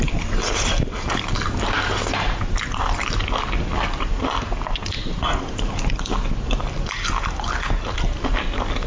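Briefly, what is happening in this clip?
Close mouth sounds of someone eating skewered grilled sausage and vegetables: biting, crunching and wet chewing, with dense crackly clicks throughout.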